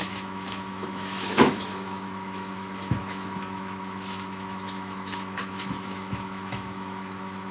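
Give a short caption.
Munchkin kittens giving an occasional short mew, with scattered light knocks and clicks, over a steady hum.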